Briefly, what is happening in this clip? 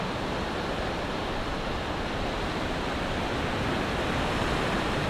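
Ocean surf washing onto the beach.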